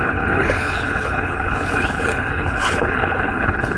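Wooden spatula stirring and pressing thick fufu dough against a metal pan over a lit gas burner, with a steady rushing hiss under a few short knocks of the spatula on the pan, the clearest about three seconds in.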